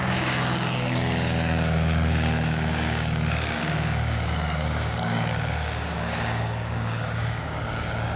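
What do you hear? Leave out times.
1957 Cessna 172's six-cylinder Continental O-300 engine and propeller at takeoff power, a steady drone that grows louder as the plane rolls and lifts off.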